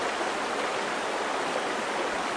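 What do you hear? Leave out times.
Shallow rocky creek rushing and babbling steadily over stones and riffles, heard close to the water surface.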